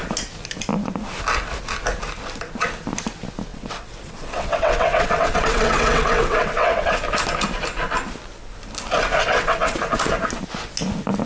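Large pizza wheel crunching through a crisp-baked Flammkuchen crust and scraping on a stoneware pizza stone, in several cutting strokes, the one about halfway through the loudest.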